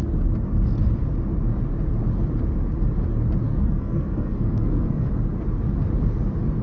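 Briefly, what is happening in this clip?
A car driving on city streets: a steady low rumble of engine and road noise.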